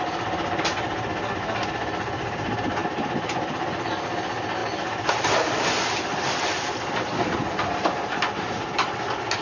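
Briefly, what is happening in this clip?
Dive boat's engine running with a steady drone, with scattered knocks and clanks from scuba tanks and gear on the deck.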